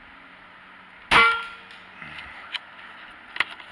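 A single shot from a Benjamin Armada .22 pre-charged pneumatic air rifle: one sharp crack about a second in that dies away quickly, followed later by a few faint clicks.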